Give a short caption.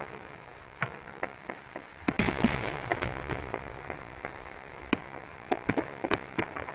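Fireworks display: aerial shells bursting in a run of sharp bangs and crackles.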